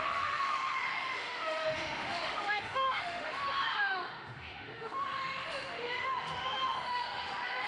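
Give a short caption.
Many voices chattering, echoing in a large gymnasium.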